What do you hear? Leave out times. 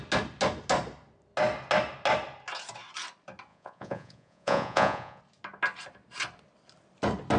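Hammer knocking on the rear control arm and subframe, driving the suspension parts into line so the bolt will go through.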